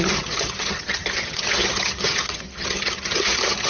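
Plastic courier mailer bag crinkling and rustling in the hands as it is pulled open, soft and irregular.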